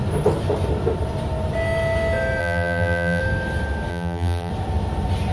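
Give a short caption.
Cabin sound of a Kawasaki Heavy Industries C151 metro train running along the track.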